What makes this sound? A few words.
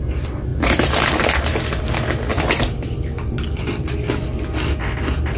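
candy wrapper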